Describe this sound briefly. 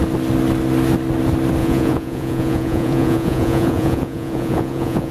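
Boat outboard motor running steadily at speed.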